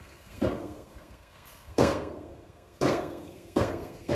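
Steel tipper body and tailgate of a Hyundai 5-ton dump truck banging as the bed comes down after dumping soil: five loud metal clangs at uneven intervals, each ringing out briefly.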